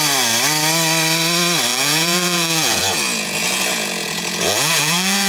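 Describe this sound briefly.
Stihl MS 462 two-stroke chainsaw running at high revs while cutting through a thick walnut trunk. The engine pitch drops and climbs again several times.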